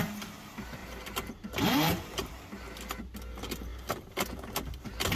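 BMW E39 528i starter motor spinning without engaging the flywheel: a steady low whirr with three short louder whines that rise in pitch, near the start, about one and a half seconds in, and near the end. The owner takes it for a starter solenoid frozen in the cold.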